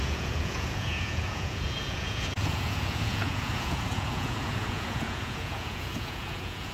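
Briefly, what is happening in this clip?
Steady street traffic rumble from passing vehicles.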